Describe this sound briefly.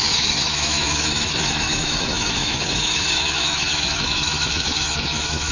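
Small Sonalika tractor's diesel engine running steadily under load as the tractor drives over a spread layer of rice stalks, threshing the paddy under its tyres.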